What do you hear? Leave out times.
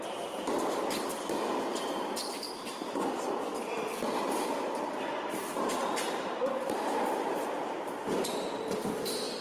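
Tennis balls struck by racquets in a baseline rally.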